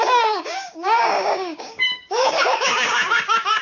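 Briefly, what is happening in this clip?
Two babies laughing together, in repeated bouts broken by short pauses.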